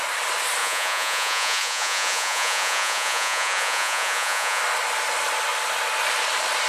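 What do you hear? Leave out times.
Steady hiss of traffic tyres on a wet, slushy highway, with a faint steady hum underneath.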